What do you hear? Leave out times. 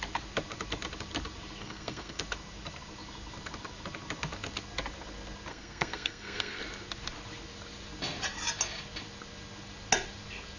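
Typing on a computer keyboard: quick, irregular key clicks, with a faint steady hum underneath.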